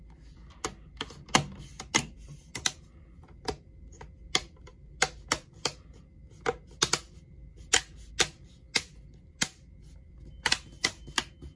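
Plastic front bezel of a Samsung Chromebook's screen being pressed back onto the lid, its clips snapping into place in a long series of sharp clicks, with a quicker run of them near the end.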